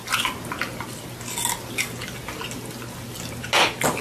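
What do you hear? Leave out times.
A dog crunching and chewing carrot pieces: scattered sharp crunches.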